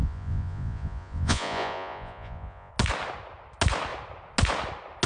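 A Rock Island Armory TAC Ultra CS 1911 pistol in 9mm firing hollow-point rounds, five shots in all: one about one and a half seconds in, then four more in quicker succession, each with a short ringing tail. Before the first shot, wind rumbles on the microphone.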